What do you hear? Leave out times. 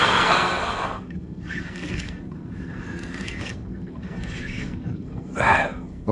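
A man breathing hard.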